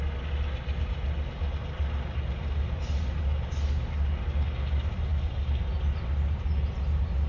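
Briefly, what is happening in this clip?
Lead consist of EMD G22U diesel-electric locomotives running under power, a steady deep engine rumble that grows gradually louder as the train draws near.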